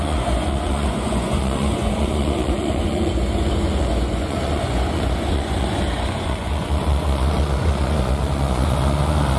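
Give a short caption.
Heavy diesel trucks, Hino among them, driving past one after another, their engines a steady low drone under load.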